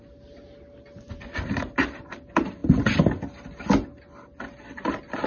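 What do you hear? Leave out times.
Kittens scrabbling in a cardboard box: irregular bursts of claws scratching and scraping on the cardboard, with sharp knocks here and there.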